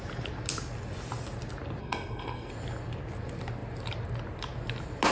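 A wolfdog crunching a hard stick-shaped dog treat, with a few sharp cracks as it snaps; the loudest comes near the end.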